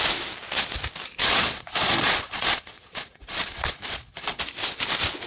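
Leaves, stems and grass rustling and brushing in irregular bursts as they are pushed through by hand, with a brief squeak about three and a half seconds in.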